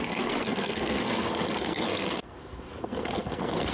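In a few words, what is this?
suitcase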